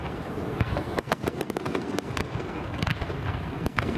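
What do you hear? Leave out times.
Fireworks display: a continuous barrage of aerial shell bursts and crackle, with many sharp bangs.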